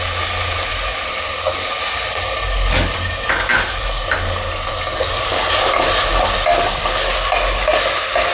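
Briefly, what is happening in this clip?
Diced potatoes and onions sizzling in hot oil in a pressure cooker, stirred with a wooden spatula that scrapes and knocks against the pot.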